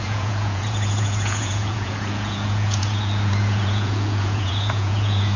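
Small birds chirping in the background, with a quick high trill about a second in and short chirps later, over a steady low hum.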